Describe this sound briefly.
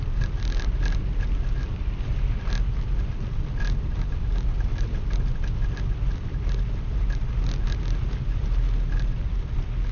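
Car driving over wet cobblestones in the rain.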